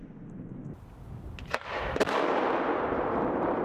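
Rumbling aftermath of a 16-inch aerial firework shell's mortar launch, with two sharp cracks less than a second apart near the middle, then a louder, steady rolling rumble as the shell climbs before bursting.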